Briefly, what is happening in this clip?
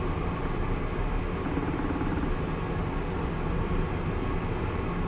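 Small aircraft's engine running steadily, a constant drone heard inside the cockpit.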